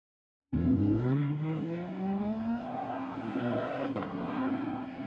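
Supercar engine accelerating hard, cutting in abruptly just under half a second in, its pitch climbing steadily, dipping briefly for an upshift about three and a half seconds in, then climbing again with a sharp crack near the end.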